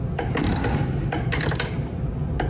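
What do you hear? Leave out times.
Socket ratchet wrench clicking in short runs of strokes as a nut is tightened down on the rear shock's lower mounting bolt.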